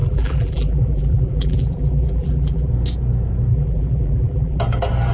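Steady low hum of the semi truck's idling engine, with several light metallic clicks and clatters from stainless steel tongs being handled and set down in an electric skillet.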